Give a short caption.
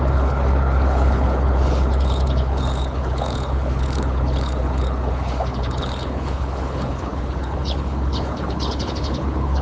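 Steady low rumble of wind on the microphone over flowing river water, with scattered light clicks and ticks through the first two-thirds.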